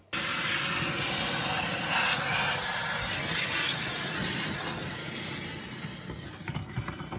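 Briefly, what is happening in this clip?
Pressure washer jet blasting water against the inside of a plastic pond filter box.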